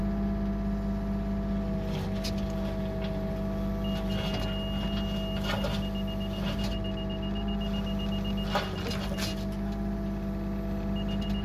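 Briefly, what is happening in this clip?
Yanmar excavator's diesel engine running steadily, heard from the cab.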